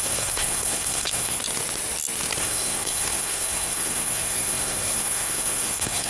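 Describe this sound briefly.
Scattered clicks and knocks of parts and tools being handled on a milling machine's head, over a steady high-pitched hiss.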